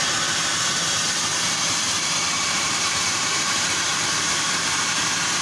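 Apmekanic SP1530 CNC plasma cutting table's torch cutting a metal plate: the plasma arc makes a steady, unbroken hiss with a faint low hum beneath it.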